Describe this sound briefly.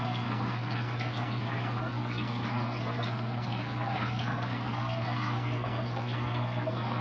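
Running aquarium: a steady low electric hum from the tank's air pump under continuous small drips and bubbling of water.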